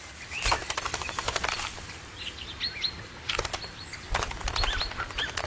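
A Siberian jay fluttering its wings in quick runs of flaps, with a few short high chirps about halfway through.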